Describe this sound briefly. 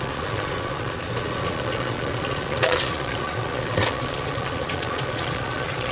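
Pork and vegetable stew sizzling steadily in a cast-iron Dutch oven.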